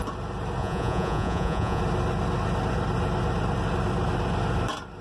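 Engine idling steadily with a low rumble, which dips briefly about five seconds in.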